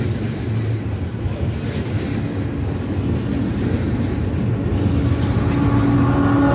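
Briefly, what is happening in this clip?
CSX freight train's cars rolling past close by, a steady rumble of wheels on rail.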